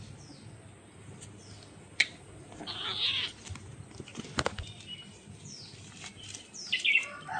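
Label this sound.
rooster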